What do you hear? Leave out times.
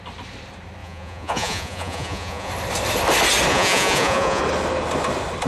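TDE10 diesel-hydraulic locomotive running light past close by.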